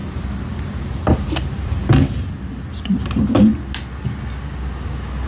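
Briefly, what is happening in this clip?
A string of sharp knocks and clicks.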